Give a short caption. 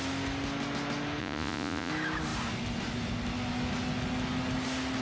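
Kia car's engine pulling hard at high revs at very high speed.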